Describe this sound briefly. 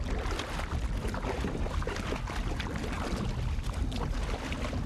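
Wind buffeting the microphone and a choppy sea slapping and splashing against a small aluminium boat's hull.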